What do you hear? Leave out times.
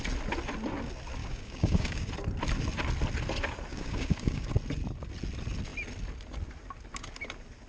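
Mountain bike ridden over grass, dirt and roots: tyres rolling with the bike rattling and knocking over bumps.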